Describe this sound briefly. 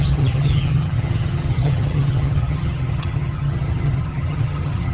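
Steady low rumble of wind and road noise while riding a road bike.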